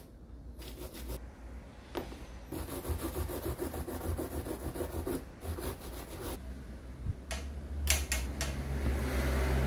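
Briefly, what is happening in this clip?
Hand filing or rubbing down a part with an abrasive hand tool: runs of rough rasping strokes, broken by short pauses and a few sharp clicks.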